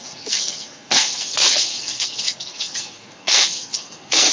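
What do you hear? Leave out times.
Leafy tree branches rustling and shaking in bursts, with many sharp snaps and cracks of twigs and branches being broken.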